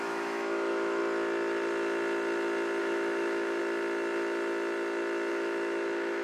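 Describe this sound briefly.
Yong Heng portable high-pressure air compressor running loud and steady, filling an empty PCP air rifle from zero pressure.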